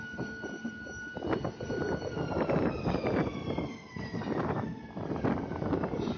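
Rotary wagon tippler turning a loaded open rail wagon over to dump its coal. A high machine whine holds steady, then slowly drops in pitch from about two seconds in. Beneath it is a dense rumble of clatter and metal knocks, growing louder after a second or two, as the coal slides out.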